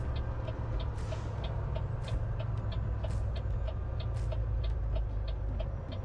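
Semi truck cab interior while driving in the rain: steady low engine and road rumble, with the turn signal ticking about three times a second and the windshield wipers swishing about once a second.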